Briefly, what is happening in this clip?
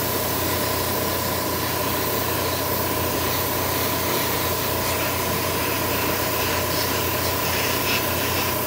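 Airbrush spraying paint in a steady hiss, the air cutting off briefly several times as the trigger is let off.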